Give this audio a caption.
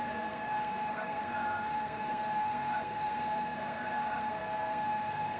Soundscapes > Nature
Above a hydroelectric dam, mostly the whirr of the generator, but also some geese, swallows, and robins. Occasionally a vehicle goes by and enters a gage.